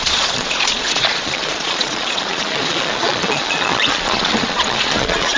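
River water rushing and splashing, with many small irregular splashes.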